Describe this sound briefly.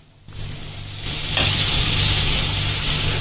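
Savoury chilra (gram-flour pancake) frying in oil on a hot pan.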